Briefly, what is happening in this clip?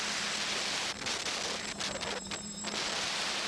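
Steady loud rush of air over a quadcopter's onboard camera microphone in flight, with a low steady hum underneath.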